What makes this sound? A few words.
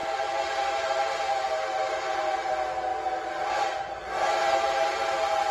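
steam whistle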